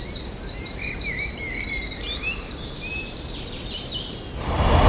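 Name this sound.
birds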